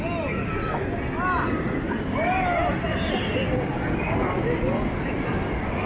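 Steady rush of wind and breaking surf, with people's voices talking and calling nearby over it.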